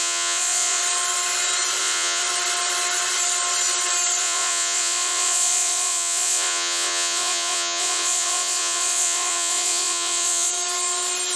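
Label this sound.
CNC router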